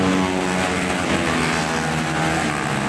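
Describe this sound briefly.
Road traffic running past, mostly motorcycle and car engines, their pitch rising and falling as they speed up and pass.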